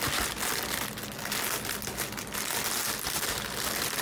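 Small plastic bags of diamond-painting drills crinkling as they are handled, with many irregular crackles.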